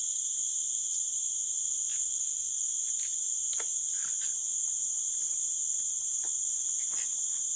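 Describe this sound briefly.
Steady, high-pitched chorus of insects in tropical forest, an unbroken drone sitting on several fixed pitches. A few sharp clicks stand out over it.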